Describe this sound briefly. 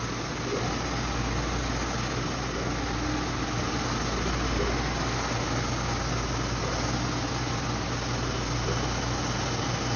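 Epson SureColor V7000 UV flatbed printer running mid-print: a steady machine hum.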